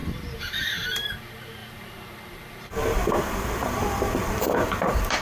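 A thin plastic water bottle crackling and clicking as it is gripped and tipped up to drink from, with several sharp cracks near the end. Brief squeaks come about half a second in.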